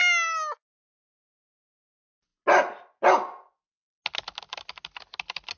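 A dog gives a short drawn-out yelp, then barks twice about half a second apart. Then comes a fast run of computer-keyboard typing clicks.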